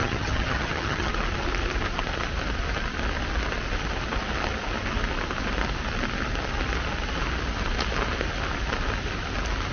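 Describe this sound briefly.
Steady rain falling.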